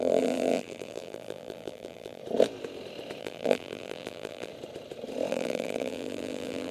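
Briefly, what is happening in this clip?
Off-road vehicle engine running over rough trail.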